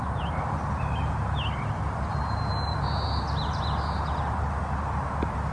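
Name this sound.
bird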